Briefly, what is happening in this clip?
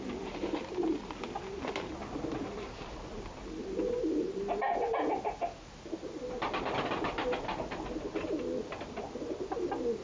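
Chickens clucking and murmuring in their shed, a steady low chatter with bunches of louder, higher calls.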